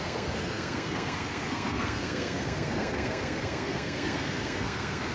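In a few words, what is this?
waterfall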